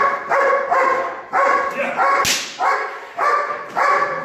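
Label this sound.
dog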